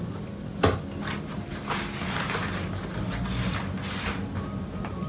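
Craft knife and hands working a sheet of light cardstock: a sharp tap about half a second in, then a couple of seconds of paper rustling as the sheet is moved.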